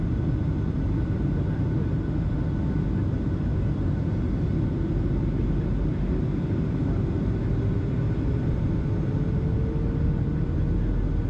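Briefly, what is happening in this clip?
Boeing 757 cabin noise heard from a window seat by the engine: steady rumble of engines and rushing air.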